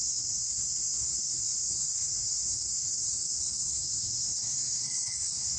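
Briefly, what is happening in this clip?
Steady, shrill drone of an insect chorus, unbroken throughout.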